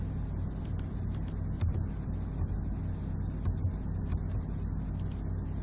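Steady low electrical hum with a few light clicks, the loudest about two seconds in.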